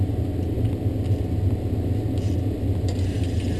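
Steady low motor hum, even throughout.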